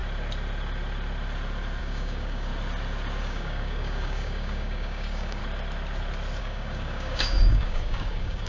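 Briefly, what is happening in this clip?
Compact tractor's diesel engine running steadily at a low, even hum.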